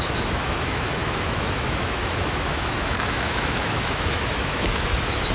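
Steady outdoor background noise with a few short, high bird chirps near the start and again near the end. A brief crunch of a footstep on gravel comes about four and a half seconds in.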